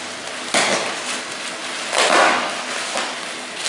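Plastic bubble wrap crinkling and rustling as it is pulled off and handled, in several short bursts, the loudest about two seconds in.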